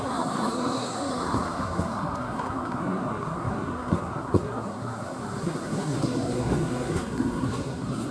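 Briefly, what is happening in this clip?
Bombardier Flexity 2 trams running on the tramway, with motor hum and the clicks of wheels on rail joints.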